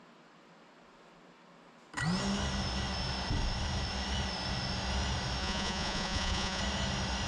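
Small quadcopter motors and propellers of a GEPRC CineLog 35 cinewhoop spinning up suddenly about two seconds in, then holding a steady buzzing whine. Near the end the pitch swoops up and down sharply as the throttle is worked.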